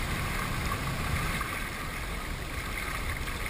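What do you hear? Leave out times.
Steady drone of a tugboat's engine with a high hum, heard close by from a kayak.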